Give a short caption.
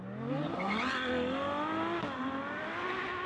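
High-performance sports cars accelerating hard past one after another, their engines revving up through the gears with rising pitch that drops back at each upshift.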